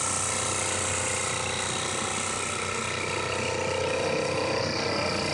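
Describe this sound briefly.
A 1934 Johnson J70 1.4 hp antique outboard motor running steadily under way at an even speed.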